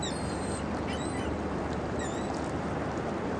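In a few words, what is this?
cargo ship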